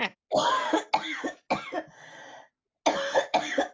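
A woman laughing hard in several loud bursts, with a quieter breathy stretch about two seconds in.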